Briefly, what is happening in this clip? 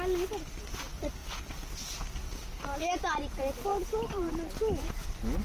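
Indistinct voices of people talking while walking, with faint footsteps on a dirt path.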